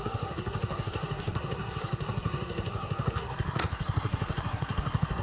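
Walk-behind cultivator engine idling with an even, rapid chugging pulse. A single light click about three and a half seconds in.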